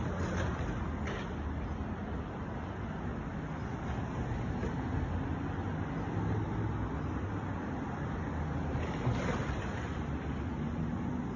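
Steady city street traffic noise, a low rumble of passing cars and other vehicles.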